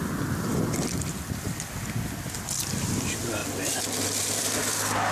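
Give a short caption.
A motor vehicle's engine passing by.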